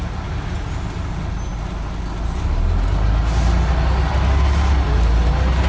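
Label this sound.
bus engine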